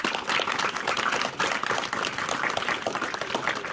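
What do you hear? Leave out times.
Audience applauding.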